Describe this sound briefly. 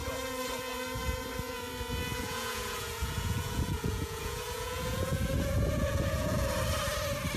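Quadcopter's electric motors and propellers whining as it spins up from the ground and flies.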